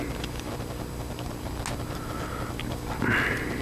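Hands handling small hard-plastic action-figure parts: one sharp plastic click about two seconds in, a few faint ticks and a soft rustle near the end, over a low steady room hum.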